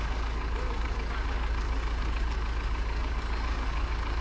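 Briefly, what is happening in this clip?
Heavy machine engine idling steadily, a constant low rumble that holds its pitch throughout.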